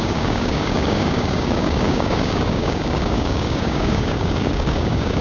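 Harley-Davidson Low Rider S's Milwaukee-Eight 114 V-twin running steadily at highway speed, mixed with heavy wind rush on a helmet-mounted camera microphone.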